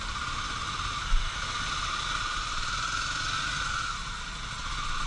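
Motorcycle engine running at low speed while creeping through stop-and-go traffic, a steady mechanical hum with low rumble, and a single short knock a little under one and a half seconds in.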